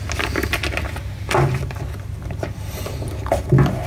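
Clear plastic parts bags crinkling and rustling as they are handled, with light scattered taps of small cardboard boxes and parts; one sharper knock about one and a half seconds in.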